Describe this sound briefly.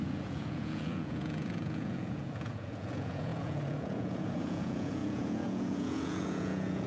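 Quad (ATV) engine revving up and down over and over, its pitch rising and falling, as it drags a load on a tow rope through mud.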